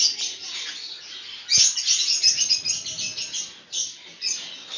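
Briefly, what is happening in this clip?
Small caged parrots chattering and squawking in repeated high-pitched bursts.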